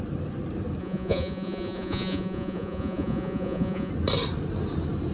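A stainless steel ladle scrapes fried beans out of a wok onto a plate in a couple of short scrapes, then one sharp metal clank about three and a half seconds in, over a steady low background hum.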